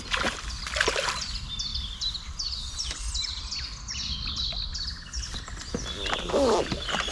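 Songbirds chirping and singing in many short, quick notes, over a low steady rumble, with a short louder burst of noise about seven seconds in.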